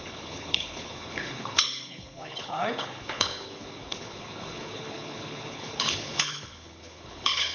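Kitchen knife cutting through a hard raw sweet potato and knocking on the chopping board: about half a dozen separate knocks at uneven intervals, some ringing briefly.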